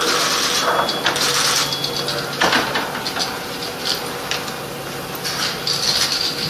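Hallway room noise: a steady low hum, with scattered clicks and a sharper knock just under two and a half seconds in.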